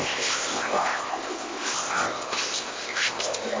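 Indistinct voices of people talking at an outdoor bar, over a steady hiss of background noise with a few short louder hissing bursts.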